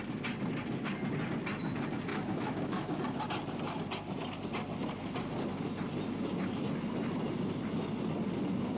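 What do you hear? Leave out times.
Coal hopper wagons rolling past with a regular clickety-clack of wheels over rail joints.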